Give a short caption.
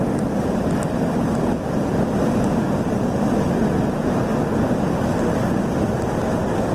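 Steady road and wind noise inside a car cabin at highway speed.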